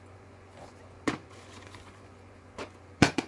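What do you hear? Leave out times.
A VHS cassette and its box being handled: a scattered series of sharp plastic clicks and taps.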